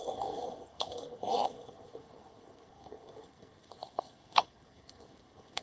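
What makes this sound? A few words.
clicks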